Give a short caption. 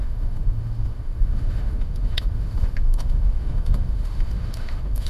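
Wind rumbling on the microphone out on open water in a kayak.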